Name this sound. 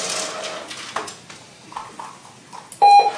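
treat dispenser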